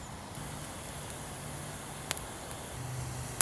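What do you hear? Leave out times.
Small wood campfire of dead sticks burning quietly.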